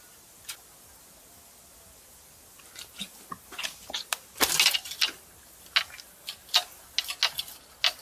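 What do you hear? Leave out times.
Spinning reel and rod being handled.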